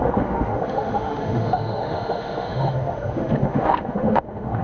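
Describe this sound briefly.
Muffled underwater gurgling and water noise picked up by a dive camera, the kind made by a scuba diver's regulator bubbles, with a few sharp clicks.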